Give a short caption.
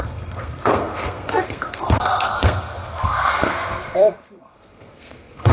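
Table tennis rally: the celluloid-type plastic ball cracking off rubber-faced rackets and bouncing on the table in a string of sharp clicks, with voices calling out.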